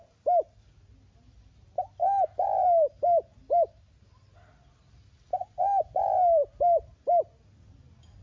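Spotted dove cooing: phrases repeated about every three seconds, each two short coos, one longer drawn-out falling coo, then two short coos.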